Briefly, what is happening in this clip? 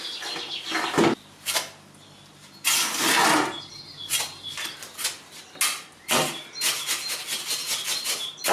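Steel trowel blade scraping and tapping on a concrete screed floor as wet screed mortar is pressed into drilled holes and smoothed flush. The scrapes and taps come irregularly.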